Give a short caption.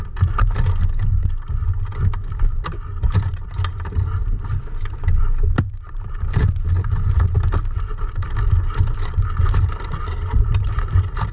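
Wind rumbling unevenly on the microphone of a camera mounted at the top of a small sailboat's mast, with frequent clicks and knocks.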